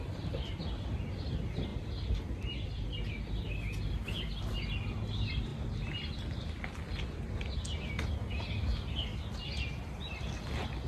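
Small birds chirping and calling in many short, quick notes over a steady low rumble.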